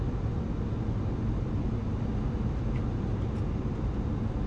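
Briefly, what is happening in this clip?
Steady flight-deck noise of a Boeing 737-800 in flight: an even rush of airflow over the cockpit with a low hum.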